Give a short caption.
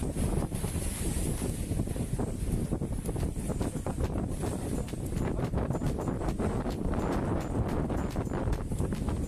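Strong wind buffeting the microphone in a steady, loud rumble, with sea surf breaking beneath it.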